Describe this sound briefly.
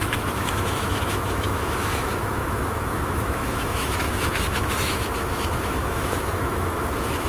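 Silky F180 folding saw cutting through a small log in runs of sawing strokes, with short pauses between the runs.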